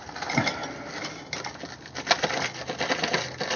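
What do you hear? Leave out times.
Foil-laminate MRE cracker pouch crinkling as it is torn open.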